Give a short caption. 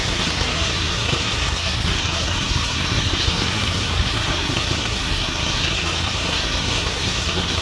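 A vehicle engine running steadily near idle, its pitch rising slightly a couple of times.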